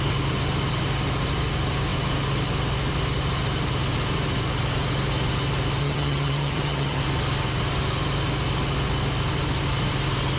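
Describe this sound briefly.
Helicopter in flight: the steady, unchanging drone of its rotor and engine, with a strong low hum and a faint constant whine above it.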